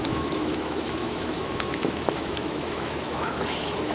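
Steady rain falling on wet leaf litter and shelter boxes, with scattered sharp drip ticks through it.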